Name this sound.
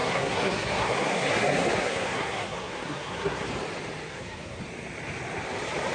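ocean surf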